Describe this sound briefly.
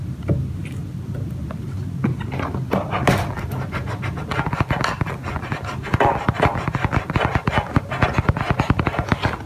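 Scratching and scraping on a cardboard shipping box as fingernails pick at its packing tape.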